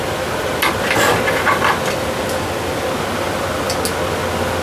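A few light clicks and scrapes of a small screw being handled and fitted into the foot switch mounting of a Hoover Junior 1346A vacuum cleaner, most of them about a second in, with a couple of fainter ticks later, over a faint steady hum.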